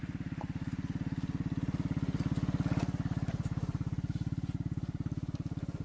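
A small engine running steadily with an even, rapid pulse, with a brief louder rush of noise about halfway through.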